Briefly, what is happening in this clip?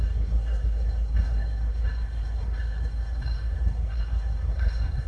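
Diesel locomotive approaching the crossing slowly.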